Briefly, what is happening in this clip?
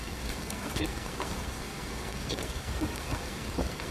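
Wires and small connectors being handled under a car's dash: scattered light clicks and rustles, about five in all, over a low steady rumble.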